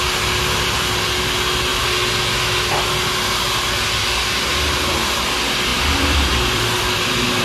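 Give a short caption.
Handheld hair dryer blowing steadily.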